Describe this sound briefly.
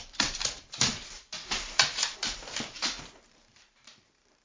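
A German shepherd tearing and chewing a cardboard box.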